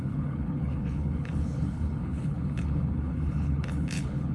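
Steady low hum of a manicure-table nail dust collector's fan, with a few faint light clicks.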